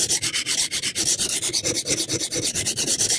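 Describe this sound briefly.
Sharpening stone on the guide rod of a Hapstone R2 guided knife sharpener, rubbed rapidly back and forth along a knife edge: a steady abrasive scraping. A few clicks come before the stroking starts.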